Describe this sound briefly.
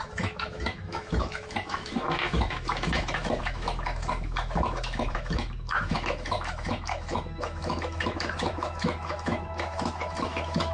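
Dog lapping water from a stainless steel bowl.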